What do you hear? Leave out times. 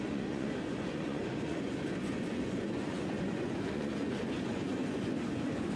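A freight train's cars rolling past close by: a loud, steady rumble of steel wheels on rail as covered hoppers, boxcars and gondolas go by.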